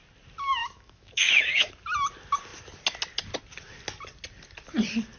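A small dog whining and crying in a few short, high cries that fall in pitch, with a loud breathy burst about a second in and quick clicks around the middle. A lower, falling cry comes near the end.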